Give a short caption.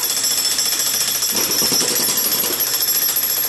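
Hydraulic breaker hammer on a John Deere 50D compact excavator pounding concrete.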